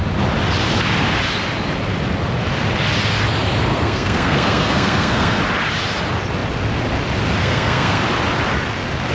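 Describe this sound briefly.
Freefall wind rushing over the camera's microphone, loud and steady.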